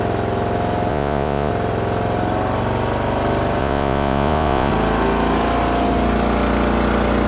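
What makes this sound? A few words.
ride-on mower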